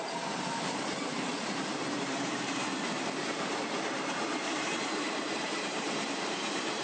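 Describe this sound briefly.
Empty rail train passing at speed behind a diesel locomotive.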